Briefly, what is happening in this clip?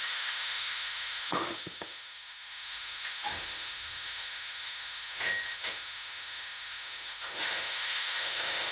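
Boiled soya chunks rubbed with salt and turmeric frying in hot oil.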